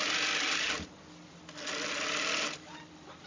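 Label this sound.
sewing machine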